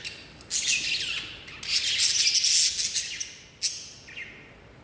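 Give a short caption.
Caged Indian ringneck parakeet calling.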